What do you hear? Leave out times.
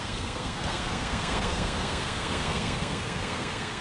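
Beach surf.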